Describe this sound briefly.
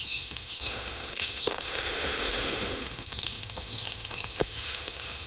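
Small freshly lit twig-and-birch-bark campfire crackling, with a few sharp pops from the burning sticks.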